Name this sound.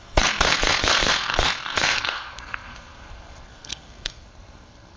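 pistol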